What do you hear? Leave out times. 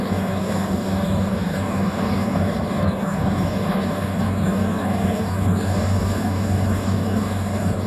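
Hitachi Zaxis 210F amphibious excavator's diesel engine running steadily under load, a constant low drone, as the pontoon tracks and boom work to haul the machine up out of the mud.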